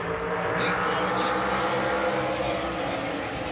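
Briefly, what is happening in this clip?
Pack of super late model stock cars racing around the oval, their V8 engines rising and falling in pitch as the cars come past and move away.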